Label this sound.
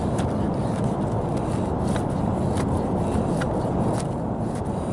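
knife carving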